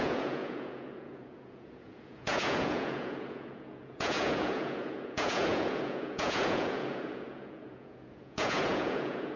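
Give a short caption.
AR-15 rifle fired one shot at a time.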